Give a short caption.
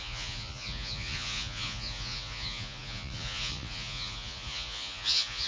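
A large flock of green parakeets calling all at once: a dense, unbroken screeching chatter with a few louder shrieks, over a low rumble.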